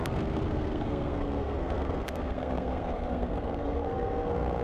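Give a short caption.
Yamaha R1 inline-four engine under way.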